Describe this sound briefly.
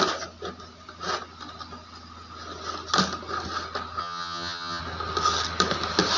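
A small plastic bucket knocking and scraping on a hard floor as a Rottweiler puppy pushes and mouths it in play. The knocks come irregularly.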